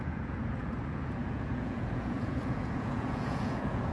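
Steady low rumble of outdoor ambient noise.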